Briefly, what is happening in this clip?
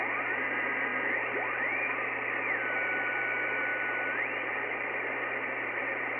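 Icom IC-R8500 communications receiver in upper-sideband mode hissing with band noise as it is tuned slowly across the 2 m satellite downlink. Thin whistling tones glide up and down through the hiss and hold steady for a moment as signals are tuned across.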